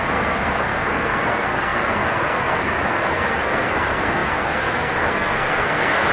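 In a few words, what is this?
water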